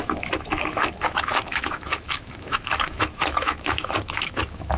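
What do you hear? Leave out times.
Close-miked wet chewing of raw oyster and salmon roe: a dense, continuous run of small sticky clicks and squelches from the mouth.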